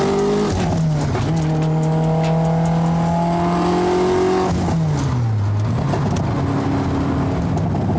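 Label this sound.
car engine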